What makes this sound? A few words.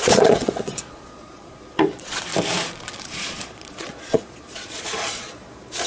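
packaging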